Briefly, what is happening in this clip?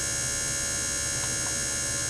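Steady electric whine and buzz, many high tones together over a low hum, from a small circulation pump and ultrasonic equipment running in a water tank.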